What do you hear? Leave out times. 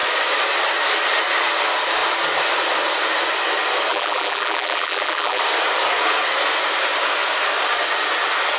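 Handheld hair dryer blowing steadily, a constant rushing noise that switches on abruptly just before and holds without change.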